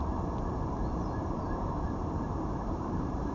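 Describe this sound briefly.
Steady outdoor background rumble with a few faint, short, high bird chirps.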